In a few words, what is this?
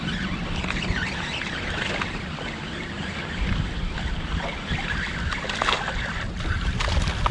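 waves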